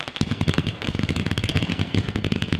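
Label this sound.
firework cake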